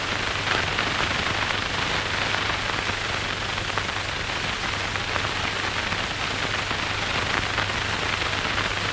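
Steady hiss with a faint low hum, unchanged throughout: the background noise of an old film soundtrack, with no other sound.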